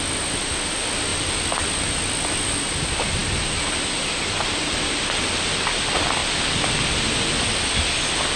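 Woodland ambience on a summer trail: a steady high-pitched insect drone over an even background hiss, with a few faint ticks.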